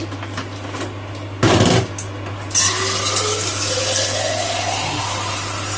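Kitchen tap turned on and running water into a glass jar; the pitch of the filling rises slightly as the jar fills. A sharp knock comes about one and a half seconds in, just before the water starts.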